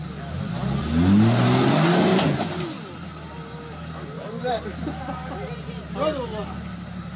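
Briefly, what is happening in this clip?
Jeep Cherokee XJ engine revving hard in about five separate bursts, each rising and falling back to a low run in between. With each burst comes a noisy rush of the wheels churning mud and water as the Jeep works at climbing an undercut ledge that is too slick to get up.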